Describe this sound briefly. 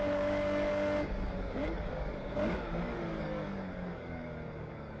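Air-cooled flat-six engine of a Spec911 Porsche 911 race car, heard from inside the cockpit, rising in pitch under hard acceleration and dropping back at each gear change.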